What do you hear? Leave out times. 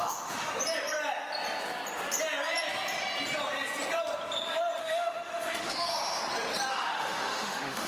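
Basketball bouncing on a hardwood gym floor during play, with many voices of players and spectators, echoing in a large gymnasium.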